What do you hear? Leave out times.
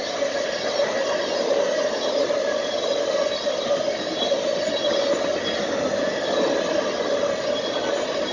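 Railroad tank cars of a freight train rolling past on steel track: a steady rumble of wheels on rail, with a thin, high wheel squeal coming and going over it.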